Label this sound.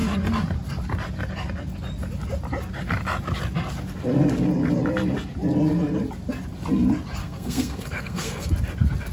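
dog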